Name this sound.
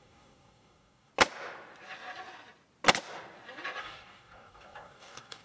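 pneumatic stapler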